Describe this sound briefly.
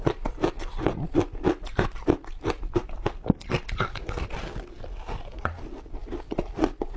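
Close-miked crunching as a person bites and chews blocks of frozen, layered shaved ice made with matcha and milk powder. The dense, rapid crackle of breaking ice runs on without a pause.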